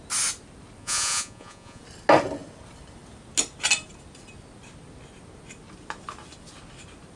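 Krylon aerosol spray paint can giving two short hisses about half a second apart, spraying paint into its cap for brush touch-up. Then a single sharp knock, the loudest sound, followed by a couple of lighter clicks and faint ticks.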